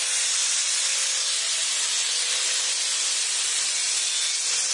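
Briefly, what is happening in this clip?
Electric angle grinder with a sanding disc running steadily and sanding a small piece of wood: a constant motor whine under the hiss of the abrasive disc rubbing the wood.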